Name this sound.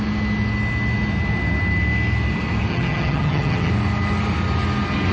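truck engine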